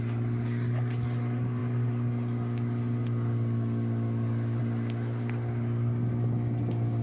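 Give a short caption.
Outboard motor driving an inflatable rescue boat under way, running steadily at one even pitch.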